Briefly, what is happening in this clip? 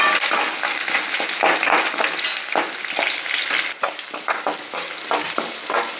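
Sliced shallots and curry leaves sizzling in hot oil in a kadai for a sambar tempering, stirred with a metal spatula that clicks and scrapes against the pan.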